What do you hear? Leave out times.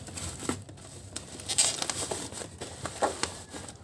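A parcel being unwrapped by hand: plastic wrapping and packing tape crinkling, crumpling and tearing off a cardboard box, in many irregular crackles and rustles.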